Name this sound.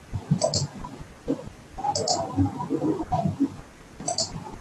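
clicks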